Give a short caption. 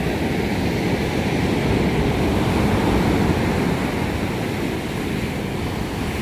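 Ocean surf breaking and washing up the sand.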